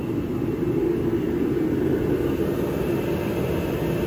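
Forced-air torpedo heater running with a steady, even roar.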